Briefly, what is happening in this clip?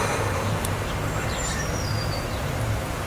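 A person's long exhaled breath.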